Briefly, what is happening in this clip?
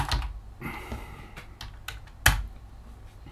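Typing on a computer keyboard.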